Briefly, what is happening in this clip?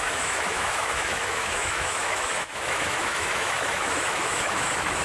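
Water rushing steadily along a stone-lined irrigation canal and over a small drop.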